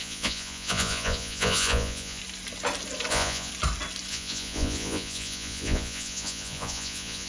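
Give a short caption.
Onion and garlic frying in butter in a nonstick pan over a gas flame, with a steady sizzle. Every so often the pan knocks and scrapes as it is shaken and stirred.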